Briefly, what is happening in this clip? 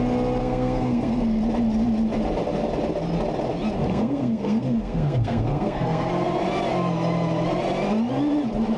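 Peugeot 306 Maxi kit car's 2.0-litre four-cylinder engine heard from inside the cabin, revving hard and climbing through the upshifts.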